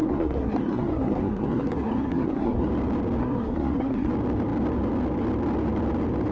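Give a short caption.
Steady wind and travel noise picked up by a small action camera's built-in microphone while it rides on a moving vehicle along a road.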